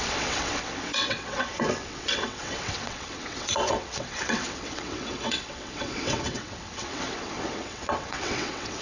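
Light metal clicks and clinks, about eight spread unevenly over the seconds, the sharpest a little under three and a half seconds in and again near eight, as a gearbox oil pump is set into the aluminium casing of a Toyota E154F transmission and its fixings are fitted.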